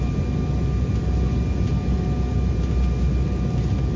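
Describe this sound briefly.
Cabin noise of an Embraer 190 airliner descending on approach: a steady low rumble of airflow with the even whine of its General Electric CF34-10E turbofan engines.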